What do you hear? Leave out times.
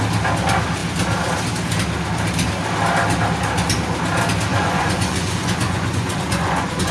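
Engine of a site concrete mixer running steadily with an even, low drone as the drum turns concrete for a roof slab.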